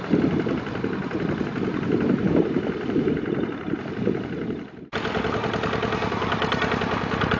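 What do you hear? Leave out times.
Single-cylinder diesel engines of two-wheel walking tractors running while hauling trailers through rice-field mud.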